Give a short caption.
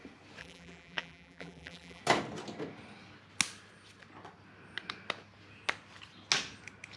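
Irregular clicks and knocks of small metal parts and tools being handled while a drive-by-wire throttle body's motor and gears are taken apart.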